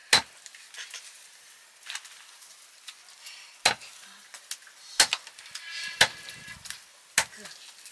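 Cooking sounds: about six sharp knocks, irregularly spaced a second or so apart, over a faint sizzling hiss, as of a utensil or blade striking a pot or chopping board.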